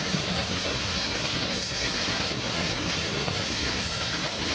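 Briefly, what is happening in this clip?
Loaded coal hopper cars of a freight train rolling steadily past, their wheels running over the rails.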